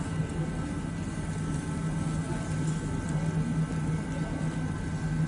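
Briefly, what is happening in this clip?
Steady low mechanical hum, unchanging throughout, with a few faint steady high tones over it.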